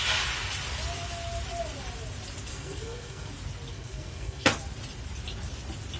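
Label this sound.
frying food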